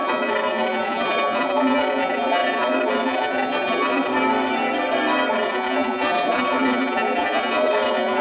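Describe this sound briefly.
The back six church bells of a light eight-bell ring (8 cwt tenor) being rung down by hand on ropes, heard from the ringing chamber below. The bells strike over and over in a steady, dense stream of overlapping notes.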